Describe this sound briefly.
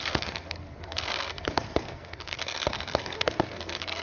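Aerial fireworks bursting.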